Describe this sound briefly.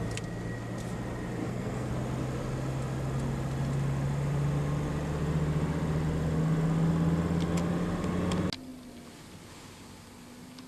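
Car driving, heard from inside the cabin.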